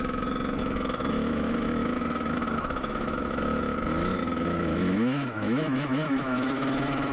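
Kawasaki KX100's two-stroke single-cylinder engine running under way on the dirt bike at steady revs. About five seconds in, the revs drop briefly and climb again, then hold at a higher steady pitch.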